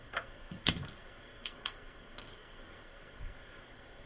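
Small plastic 3D print being pried off the printer bed and its raft snapped away: a few sharp clicks and snaps, the loudest about a second in.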